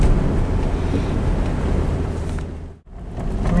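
Steady low road and engine rumble heard inside a moving car's cabin. It fades out about three seconds in at an edit, then fades back in.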